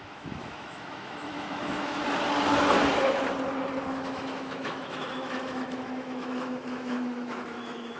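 A heavy road vehicle passing close by: tyre and engine noise swell to a peak about two and a half seconds in and then fade, with a steady engine hum underneath.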